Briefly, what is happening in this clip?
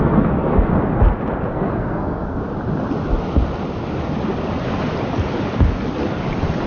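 Rushing water of a river rapid, a steady loud wash, with about six short dull knocks scattered through it.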